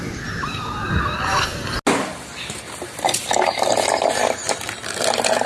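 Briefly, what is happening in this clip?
Water trickling from an upside-down plastic bottle into a paper cup in a homemade bottle-and-cardboard water dispenser model, with faint voices in the background.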